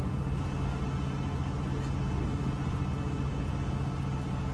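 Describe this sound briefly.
A motor vehicle's engine running steadily: an unbroken low drone with an even hiss above it.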